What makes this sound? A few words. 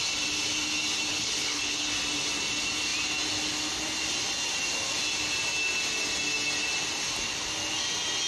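background noise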